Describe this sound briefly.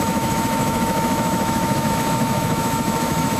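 Helicopter turbine engine and rotor running steadily at the pad, a dense even noise with a constant high whine over it.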